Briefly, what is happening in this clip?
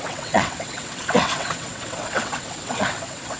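A pig grunting and squealing in a string of short calls.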